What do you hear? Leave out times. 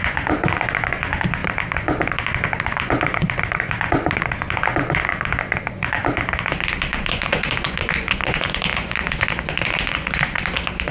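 EVO80 80% custom mechanical keyboard with HMX Azure switches on an FR4 plate being typed on continuously: a dense, fast run of sharp keystroke clacks with only brief pauses.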